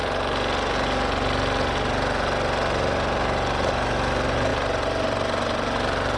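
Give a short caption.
Brother PQ1500SL straight-stitch sewing machine stitching fast in free-motion quilting, in three runs.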